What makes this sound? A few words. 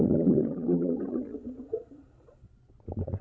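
air bubbles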